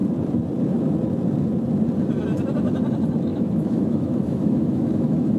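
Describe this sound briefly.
Steady cabin noise of an Airbus A320 taxiing, heard from a window seat: the even rumble and hum of the jet engines and cabin air.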